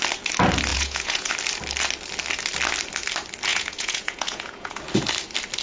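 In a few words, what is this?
plastic wrapper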